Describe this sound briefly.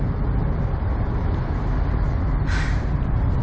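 Heavy diesel semi-truck engine idling with a steady low rumble.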